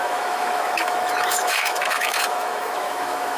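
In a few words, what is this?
wheelchair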